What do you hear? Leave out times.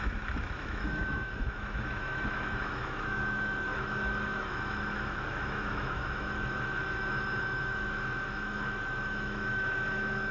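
McDonnell Douglas MD500C (Hughes 369HS) helicopter heard from inside its cockpit: a steady high turbine whine over a pulsing lower drone from the rotor system.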